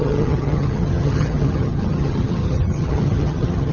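Steady low rumble of a car's tyres and engine at road speed, heard from inside the cabin. A brief falling tone sounds near the start, and a short tick comes about two and a half seconds in.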